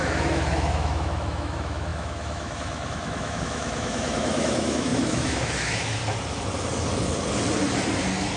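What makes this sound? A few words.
truck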